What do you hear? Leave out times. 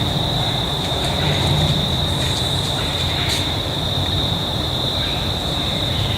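A steady, high-pitched trill of crickets in autumn woods.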